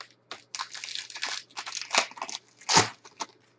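Foil wrapper of a Panini Prizm football card pack being torn open and crinkled: a few sharp crackles, then a dense run of crinkling from about half a second in, with two louder crinkles near the end.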